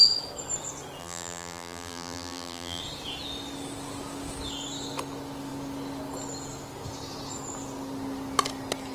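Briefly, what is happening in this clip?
Small birds chirping.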